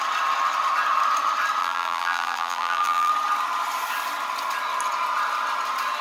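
Model train running along its track, a steady whir with a few faint clicks.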